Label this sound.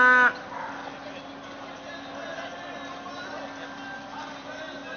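cattle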